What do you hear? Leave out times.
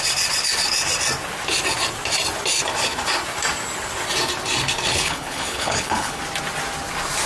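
Bicycle parts and tools being handled on a workbench.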